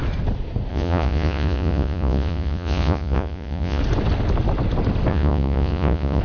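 Loud wind buffeting the microphone of a moving mountain bike, with many sharp clicks and rattles from the bike running over rough trail.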